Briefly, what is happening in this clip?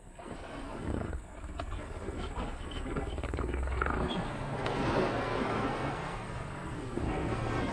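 Hippopotamuses fighting in the water: heavy splashing and churning with deep grunting bellows.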